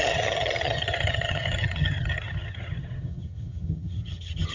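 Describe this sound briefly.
Cordless angle-grinder-type polisher with a foam buffing pad running at a steady high whine while polishing the aluminum hull with marine polish.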